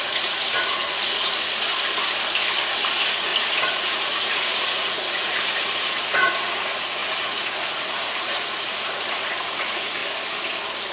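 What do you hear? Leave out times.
Vegetable oil and Grace browning sauce sizzling steadily in a hot pot while being stirred.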